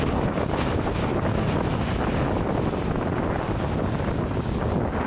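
Strong wind buffeting the microphone in gusts, over the continuous wash of rough storm surf breaking on a stony beach.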